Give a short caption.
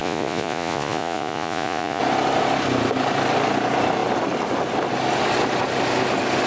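Quad (ATV) engine running steadily at close range, one unbroken drone with no let-up.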